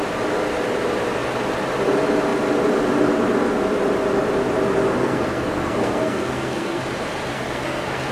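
Indoor room tone: a steady hum with hiss, swelling a little from about one and a half seconds in until about five and a half seconds in.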